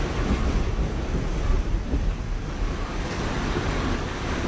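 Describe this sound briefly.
Interior running noise of an R46 subway car in motion: a loud, steady low rumble of wheels on rail with a rushing noise over it.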